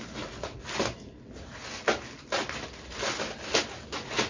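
Scissors snipping through a thin plastic mailer bag, then the plastic crinkling and rustling as it is pulled open by hand, in a series of irregular short snips and rustles.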